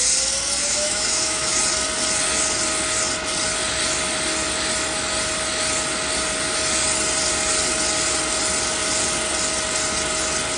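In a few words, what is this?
wood lathe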